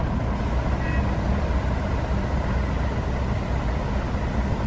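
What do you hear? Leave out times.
Steady low outdoor rumble of background noise, such as distant road traffic or wind.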